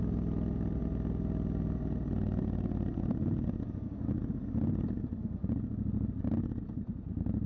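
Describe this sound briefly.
Triumph Scrambler 1200 XC's parallel-twin engine slowing down from speed.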